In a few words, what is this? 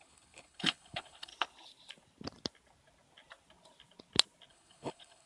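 cassette player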